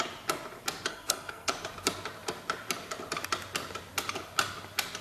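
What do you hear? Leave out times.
A socket ratchet clicking as it runs down and tightens a motorcycle's rear brake caliper bolt. A few scattered clicks come first.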